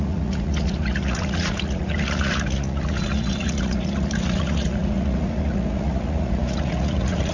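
Water splashing and sloshing in a plastic basin as clothes are dunked and rubbed by hand, loudest in bouts about half a second in and near the end. A steady low hum runs underneath.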